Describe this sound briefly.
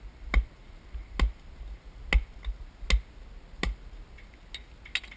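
Pieces of oak wood clacking and knocking against each other as they are handled.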